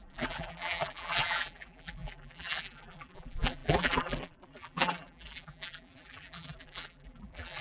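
A cardboard trading-card box being opened and its foil-wrapped card packs slid out and handled, giving irregular rustling and crinkling, with a couple of sharp knocks midway as the packs are set down on the table.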